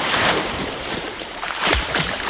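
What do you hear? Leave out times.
Seashore ambience.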